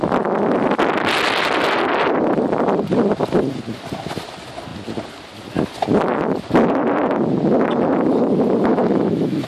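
Wind buffeting the microphone of an off-road vehicle moving along a bumpy dirt trail, over the vehicle's running noise and scattered knocks from the rough ground. It eases for a couple of seconds about halfway through, then comes back loud.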